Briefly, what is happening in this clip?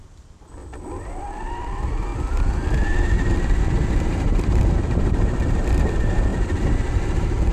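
Electric motor and drivetrain of a Traxxas X-Maxx RC monster truck, heard through its onboard camera: a whine that rises and falls in pitch as the throttle changes, several times.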